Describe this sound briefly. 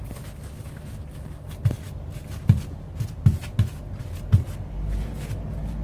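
Hands patting and pressing raw minced meat flat on plastic cling film: quiet, irregular soft taps and pats, with rustling of the film.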